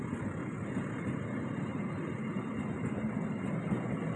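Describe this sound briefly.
Diesel-hauled passenger train rolling past at close range as it pulls away after being held at a signal.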